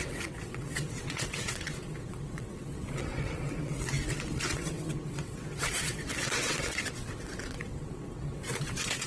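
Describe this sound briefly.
Plastic packaging crinkling and rustling as hands handle a Zippo replacement cotton-and-felt pack in its clear plastic bag, with scattered light clicks and taps.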